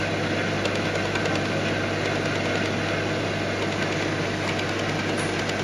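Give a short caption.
Red Sea Max 130D reef aquarium's built-in pumps and equipment running: a steady low hum under an even hiss of moving water.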